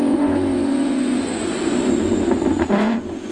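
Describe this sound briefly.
V6 Ford Mustang making a full-throttle pull on a chassis dynamometer.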